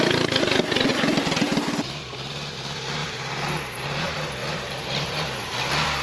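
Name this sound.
tractor engine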